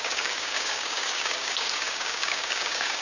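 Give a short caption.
Steady rain falling.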